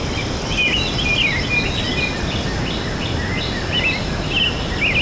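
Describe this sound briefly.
Small songbirds chirping in repeated short clusters over a steady, high insect drone.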